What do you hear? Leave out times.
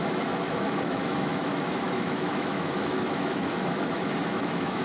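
Steady drone of a forge's electric air blower.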